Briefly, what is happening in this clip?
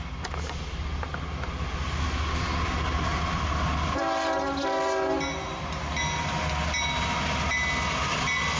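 Diesel freight locomotive horns blowing multi-note chords.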